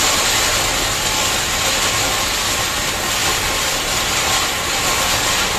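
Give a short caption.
Small ground fountain firework (anar) burning with a steady rushing hiss as it throws up its spray of sparks.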